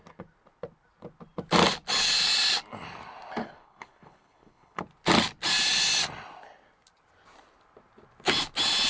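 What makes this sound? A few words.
power drill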